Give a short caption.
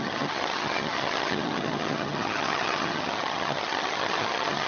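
Fast mountain river rushing steadily, with wind buffeting the microphone. Underneath, a wheel loader's engine works faintly, its pitch rising and falling as it pushes avalanche snow.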